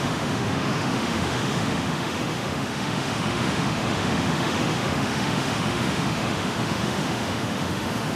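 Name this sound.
noise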